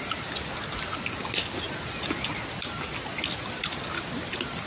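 Steady high chirring of insects in the surrounding woods, with several short sharp clicks scattered through it, the loudest about one and a half seconds in, from chewing and lip-smacking while eating with the fingers.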